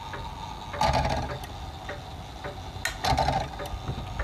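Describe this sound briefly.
Exposed brass spring-wound clock movement ticking.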